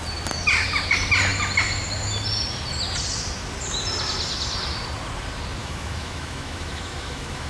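Birds calling outdoors: a quick series of about five loud calls that drop in pitch, followed by thin high whistled notes and a short trill, over a faint low hum.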